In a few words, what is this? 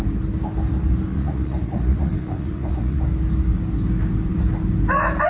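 rooster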